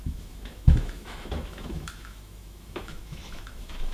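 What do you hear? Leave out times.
Scattered light knocks and bumps of objects being handled and moved about.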